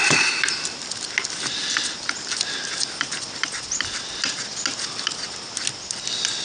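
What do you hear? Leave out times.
Hand screwdriver backing a wood screw out of two clamped-together wooden boards: a run of irregular sharp clicks and small creaks as the screw turns.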